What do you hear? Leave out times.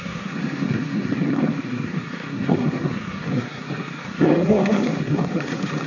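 The engine of an airless line-marking machine running steadily.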